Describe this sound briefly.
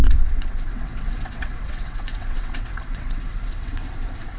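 Underwater sound picked up by a diving camera.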